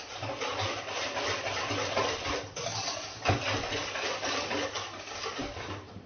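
Wire balloon whisk beating egg yolk mixture in a stainless steel bowl: a fast, continuous run of scraping, clicking strokes against the metal, fading out about five and a half seconds in.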